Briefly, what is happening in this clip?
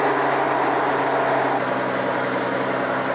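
Mercedes-AMG S65's 6.0-litre twin-turbo V12 starting.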